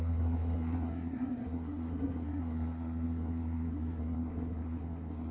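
Interior running noise of a Gyeonggang Line electric commuter train car in motion: a steady low rumble with an even hum over it.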